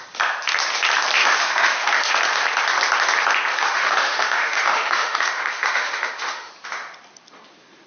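Lecture audience applauding: a dense patter of many people clapping that starts suddenly, holds steady, and dies away over about a second near the end.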